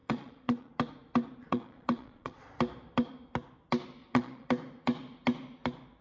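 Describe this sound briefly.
Number one piston of a four-cylinder 165 tractor engine being tapped down into its cylinder bore.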